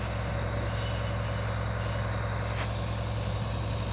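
Heavy diesel machinery engine running steadily at constant speed, a deep even drone. It comes from the equipment recovering a tracked excavator bogged in mud, a mobile crane lifting it from behind.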